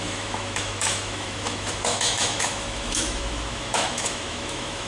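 Irregular sharp clicks and taps of a small screwdriver meeting the screws and plastic bottom panel of a Dell Vostro 3550 laptop as the panel screws are being undone.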